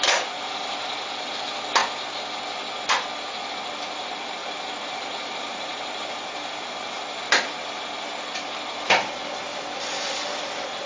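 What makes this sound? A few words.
lathe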